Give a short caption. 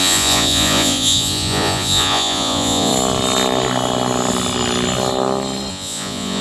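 Align T-REX 700E electric RC helicopter in flight: a steady high-pitched motor whine with rotor-blade noise whose pitch rises and falls as it manoeuvres.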